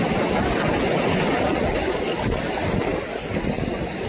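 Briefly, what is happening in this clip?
Choppy sea water washing and lapping, a steady noise that swells and eases a little.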